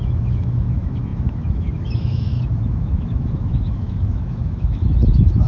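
Wind buffeting the microphone as a steady low rumble, with one short bird call about two seconds in.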